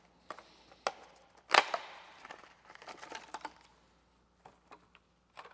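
Clear plastic packaging bag crinkling and crackling as it is handled and opened, with sharp snaps and clicks; the loudest snap comes a little under two seconds in.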